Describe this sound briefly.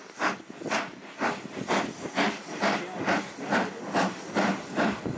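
Double-headed steam train working hard, led by Ivatt 2-6-2T tank engine 41241.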